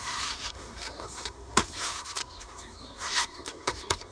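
Large paving slab being shifted into place on a sand bed by hand: short gritty scrapes with a few sharp knocks as slab edges meet, the loudest about two seconds in.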